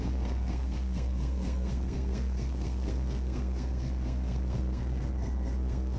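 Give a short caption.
Yanmar 3HM three-cylinder inboard marine diesel running steadily under way at about 10–11 knots, a loud, unchanging low drone heard from inside the boat's wheelhouse.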